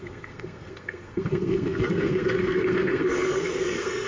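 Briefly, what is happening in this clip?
Scuba diver's breathing underwater.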